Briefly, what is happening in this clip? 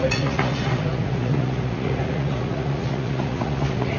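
A 245mm W2 carbon-steel honyaki gyuto slicing through an onion.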